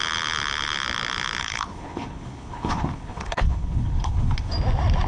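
A loud, steady, high-pitched buzz that cuts off abruptly about one and a half seconds in, followed by a few sharp clicks and knocks, then a low rumble that builds near the end.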